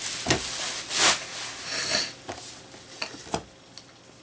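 Plastic bubble wrap rustling and crinkling as a boxed figure is pulled out of it. A couple of short sharp clicks come around the middle, then quieter handling.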